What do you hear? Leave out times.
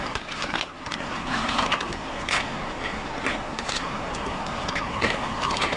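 Crunchy Cajun-style fried pecans being chewed close to the microphone: irregular crunching clicks, with a plastic snack bag crinkling as it is handled.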